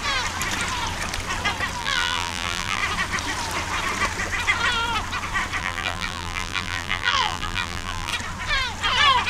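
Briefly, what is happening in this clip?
A gull colony calling: many gulls giving short, overlapping cries, one after another without a break.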